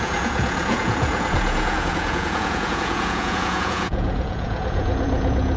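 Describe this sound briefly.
Zetor 7341 Super Turbo tractor's turbo diesel engine running steadily.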